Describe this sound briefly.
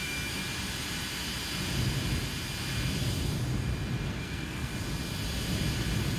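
Jet engine mounted on a jet truck, running steadily at high power. A steady high whine rides over a deep, rough rumble.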